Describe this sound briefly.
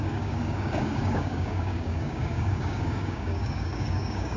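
Diesel engines of Hino 500 concrete mixer trucks running as a steady low rumble while the trucks manoeuvre.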